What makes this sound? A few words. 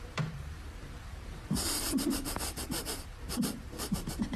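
breathing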